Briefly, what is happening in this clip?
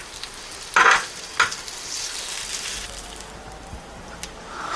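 Pork belly sizzling on a round grill pan: a steady frying hiss.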